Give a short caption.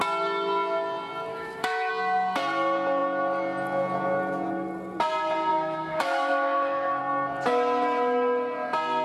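A peal of five church bells tuned from B2, cast by Barigozzi of Milan, rung by hand with ropes in the Ambrosian style, the bells swinging mouth-up and striking in turn.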